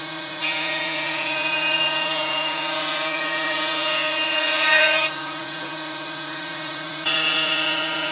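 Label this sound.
jointer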